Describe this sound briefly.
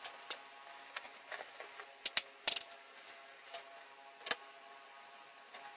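Bubble-wrap packaging being handled and unwrapped, giving scattered sharp crackles and crinkles over a faint steady hum.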